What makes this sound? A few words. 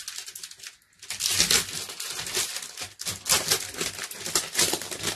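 plastic bag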